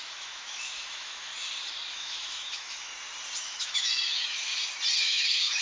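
A colony of Tonga flying foxes calling at the roost: many overlapping calls, loudest about five seconds in, over a steady hiss of distant surf.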